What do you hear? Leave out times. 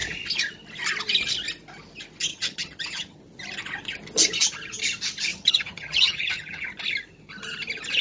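Budgerigars chattering and squawking in short repeated bursts.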